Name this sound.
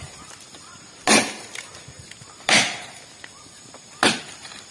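machete chopping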